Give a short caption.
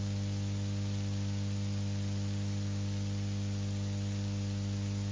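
Steady electrical mains hum, a low drone with its overtones, and a thin, steady high-pitched whine above it, unchanging throughout.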